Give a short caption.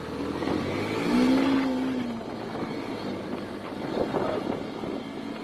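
Motorcycle engine heard from the rider's seat.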